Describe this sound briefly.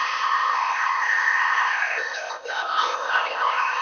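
A group of young women screaming with excitement.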